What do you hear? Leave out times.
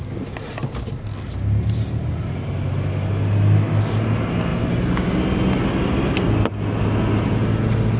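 Buick 3.8-litre V6 of a 1987 LeSabre running under way with its hood removed, heard from inside the cabin.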